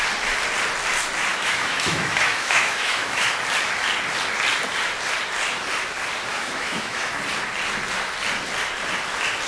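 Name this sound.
audience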